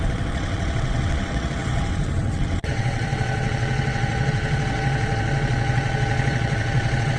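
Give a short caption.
Compact tractor engine running at idle as the tractor reverses up to a 3-point grader blade to hook it with a quick hitch.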